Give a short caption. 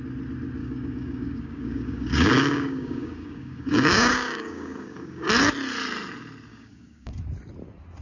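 Boosted 2014 Ford Mustang GT 5.0 V8 with Dynatech longtube headers and Borla exhaust, idling.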